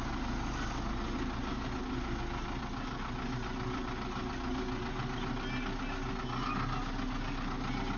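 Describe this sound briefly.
Belarus tractor's diesel engine running steadily, heard from inside the cab.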